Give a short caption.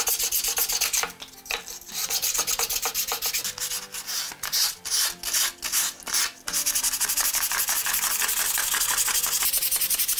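Hand-sanding the wood-and-brass parts of a bevel gauge on sandpaper, in back-and-forth strokes.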